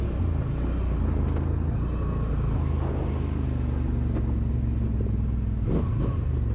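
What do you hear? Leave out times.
ATV engine running steadily while riding a trail, its pitch rising and falling a few times as the throttle is worked, with some rattle from the machine.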